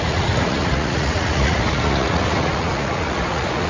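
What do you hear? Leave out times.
Small waves breaking and washing up the beach in a steady surf, with wind buffeting the microphone in a low, uneven rumble.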